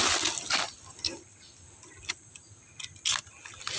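Brief rustling and crunching of grass and dry leaves as someone pushes through undergrowth, ending in a sharp crack just under a second in. Then near silence with a few faint clicks.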